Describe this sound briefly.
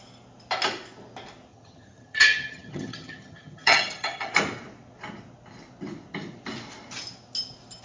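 Steel hand screws and loose hardware clinking and clanking against a steel crane baseplate as it is fastened down, in irregular taps and knocks over a steady low hum.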